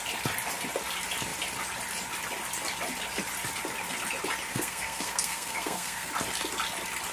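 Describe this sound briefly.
Steady rain falling on a garden pond and the leaves around it, with many separate drops striking. A faint steady hum runs underneath.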